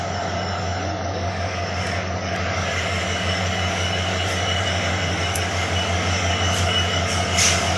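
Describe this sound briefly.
Sri Lanka Railways Class M11 diesel-electric locomotive pulling a train slowly into a station: a steady deep engine drone that grows louder as it draws alongside, with a steady high whine above it.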